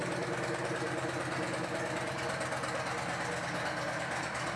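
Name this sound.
motorcycle engine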